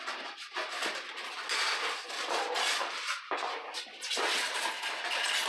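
Cardboard box and its packing being handled: irregular rustling and scraping as the flaps are pulled open and hands rummage inside.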